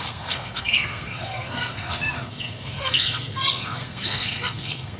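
A flock of small green parakeets calling: many short, overlapping chirps and squawks that rise and fall in pitch, over a steady high hiss.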